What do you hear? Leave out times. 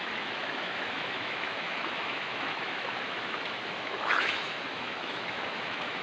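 Steady rush of a small river cascade pouring into a rock pool.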